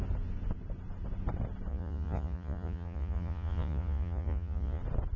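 A 1960 Austin-Healey 'Bugeye' Sprite's 948 cc four-cylinder engine runs with a steady low drone while the car cruises. Wind rushes over the microphone.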